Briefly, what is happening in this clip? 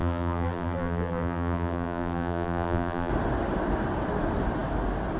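City street traffic noise, with a streetcar passing and faint voices.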